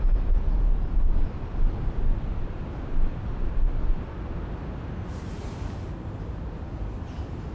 ratingen, kirche peter + paul, dicke märch - ratingen, kirche peter + paul, turmatmo
atmo aufgenommen im kirchturm, mittags
soundmap nrw:
social ambiences/ listen to the people - in & outdoor nearfield recordings